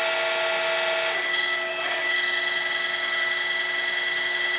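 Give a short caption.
1978 OOYA RE2-1300A radial arm drill's spindle gearing running at its top speed of 1985 RPM with a steady whine.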